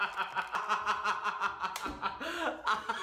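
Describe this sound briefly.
Two men laughing hard together, in rapid, repeated bursts of voiced laughter.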